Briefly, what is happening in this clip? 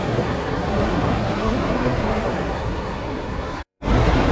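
Surf washing and breaking onto a rocky, sandy shoreline, with wind buffeting the microphone.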